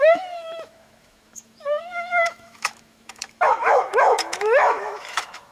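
A dog whining and howling in two long high calls, then breaking into a quick run of yips and barks in the second half.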